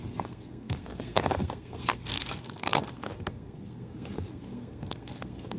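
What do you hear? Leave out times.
Bible pages being leafed through.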